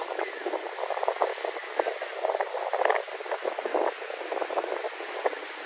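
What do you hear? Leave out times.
Ocean shore break.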